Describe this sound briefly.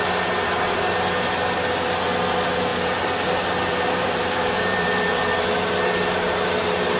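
Rice combine harvester running steadily under load while cutting rice, heard from the operator's cab: a constant machine hum with a steady whine layered over it.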